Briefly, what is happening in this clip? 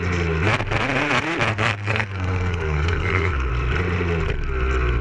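Motocross bike engine heard onboard, its pitch rising and falling over and over as the throttle is worked on the track.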